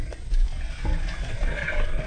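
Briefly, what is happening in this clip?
Underwater sound in shallow, moving sea water: a steady low rumble of water movement with gurgling and many small scattered clicks and crackles.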